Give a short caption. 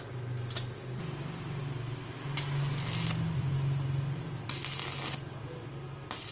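Stick arc welder laying short tack welds on a steel door hinge.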